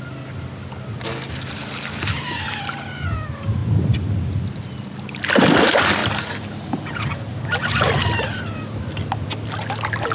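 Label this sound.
fish splashing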